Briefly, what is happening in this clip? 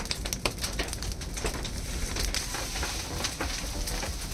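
Wood and leaf fire crackling in a brick kiln's firing opening, a continuous run of small sharp snaps and pops.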